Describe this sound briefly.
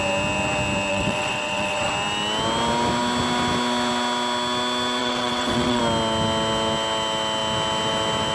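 Bixler 3 RC plane's electric motor and pusher propeller whining in flight over a rush of air noise.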